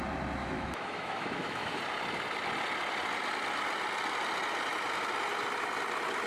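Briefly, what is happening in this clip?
Dresser motor grader's diesel engine running with a steady, heavy drone.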